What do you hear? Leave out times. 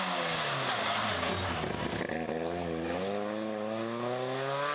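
Rally cars driven flat out on a special stage, one after another. Their engines rev hard, the pitch climbing through each gear and dropping back at each shift or lift.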